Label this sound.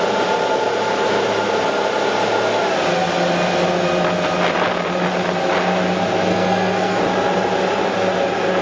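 boat engine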